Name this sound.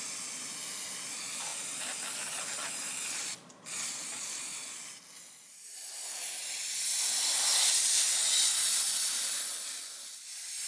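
air blow gun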